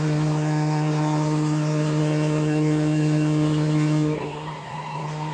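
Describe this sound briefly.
The spindle of an AMMA Q10 CNC router runs at a steady pitch while engraving plexiglass.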